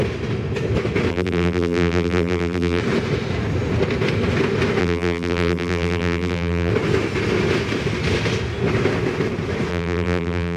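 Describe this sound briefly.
Freight train's covered hoppers, boxcars and tank cars rolling past close by, steel wheels clacking over the rail joints in a continuous run.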